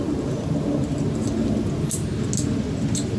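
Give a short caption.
Scattered sharp clicks and taps from handling a small revolver, over a steady low rumble.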